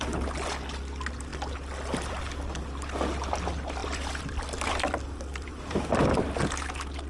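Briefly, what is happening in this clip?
Shallow sea water splashing and sloshing as a man wades around a bamboo raft and handles the lashing rope, in a few short, irregular bursts.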